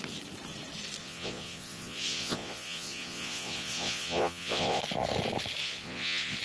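Wood campfire crackling and hissing unevenly, with a few sharp pops.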